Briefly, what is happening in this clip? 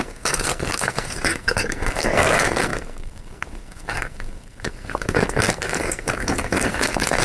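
Thin plastic bag crinkling and rustling in the hands in several soft bursts as the cake stand's hardware is unwrapped from it.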